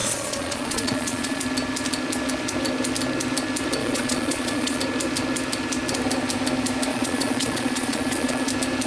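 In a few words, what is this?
metal lathe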